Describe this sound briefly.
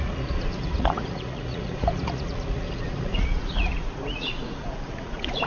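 Outdoor water ambience: water sloshing and lapping.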